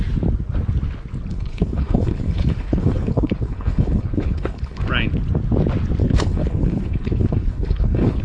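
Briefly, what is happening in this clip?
Strong wind buffeting the microphone on a small inflatable boat in a choppy sea, in uneven gusts, with a few brief high squeaks.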